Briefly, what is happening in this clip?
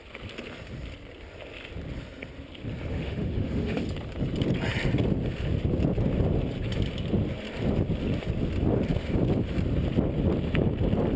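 Mountain bike descending a rough dirt singletrack: tyres and frame rattling over the trail, with wind buffeting the microphone.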